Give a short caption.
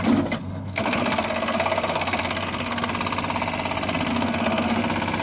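Hydraulic rock breaker on a Hidromek backhoe loader's rear arm hammering rock in rapid blows, in bursts, with the machine's diesel engine running throughout.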